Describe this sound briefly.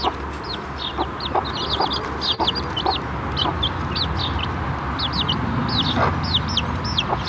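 Young chicks peeping in a rapid, continuous stream of short, high, falling calls, with a mother hen clucking low now and then among them.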